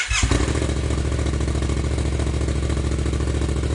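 Yamaha FZ-07's 689 cc parallel-twin, fitted with a Black Widow full exhaust system, is cranked by its starter and fires within about half a second. It then idles steadily with an even, loud pulse.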